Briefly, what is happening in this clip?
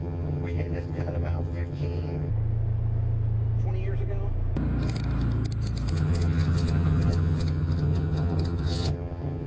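Polaris Ranger XP 1000 UTV's twin-cylinder engine running steadily as the vehicle drives through tall grass, with muffled voices in the cab.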